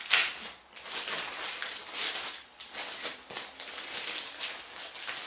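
A thin clear plastic bag crinkling and rustling in irregular crackles as hands pull the instruction booklets, sticker sheet and cardboard backing out of it.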